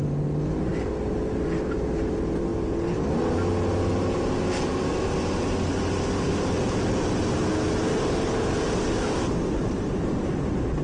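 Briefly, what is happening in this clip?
Engine and road noise inside the cabin of a turbocharged car driving at highway speed.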